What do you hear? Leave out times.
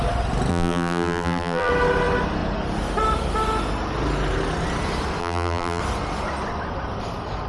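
City road traffic heard from a moving scooter: a steady rumble of engines.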